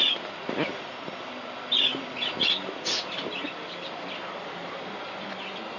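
Birds chirping in short, high calls, several in quick succession, over a steady background hiss.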